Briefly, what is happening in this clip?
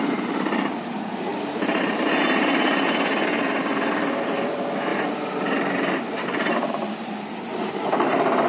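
Excavator-mounted hydraulic vibratory pile hammer driving a steel pile into sand: a continuous dense rattling buzz.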